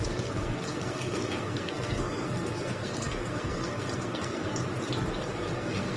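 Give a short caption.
Batter-coated vegetable fritters deep-frying in a wok of hot oil.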